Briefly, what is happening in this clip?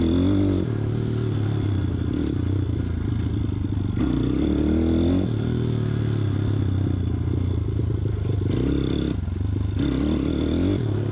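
Welsh Pit Bike 160's single-cylinder four-stroke engine, fitted with a 28mm carburettor, running hard while being ridden, revving up and falling back over and over as the throttle is worked.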